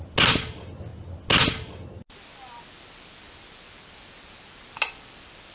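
Two sharp cracks of a BB gun shooting at a glass panel, about a second apart. Then a steady faint hiss with one small click.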